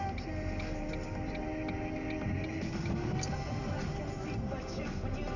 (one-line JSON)
{"title": "Kapela, Nova Gorica, Slovenija - Pridiga", "date": "2017-06-07 19:09:00", "description": "Sermon.\nRecorded with Sony PCM-M10", "latitude": "45.95", "longitude": "13.64", "altitude": "132", "timezone": "Europe/Ljubljana"}